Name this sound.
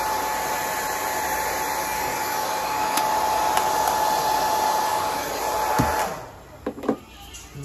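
hair dryer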